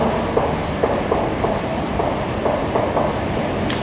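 Dry-erase marker writing on a whiteboard: faint short taps and strokes, with a brief high scratch near the end.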